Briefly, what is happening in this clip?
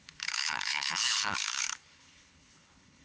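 A fishing reel being cranked in short bursts.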